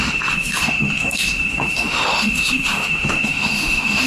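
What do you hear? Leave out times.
Close-up eating sounds: wet chewing, lip smacking and occasional crunchy bites of rice and curry eaten by hand, with fingers mixing the rice and curry. A thin steady high-pitched tone sits under it.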